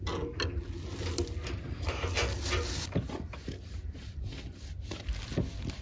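Scattered small knocks, taps and rubbing of objects being handled, irregular and unhurried, with a louder knock about one and a half seconds in.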